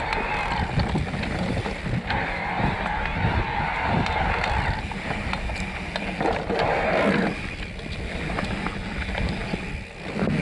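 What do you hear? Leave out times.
Mountain bike ridden along a dirt forest trail: tyres rolling over the ground with a steady rumble, the bike rattling and knocking over bumps, and wind buffeting the microphone.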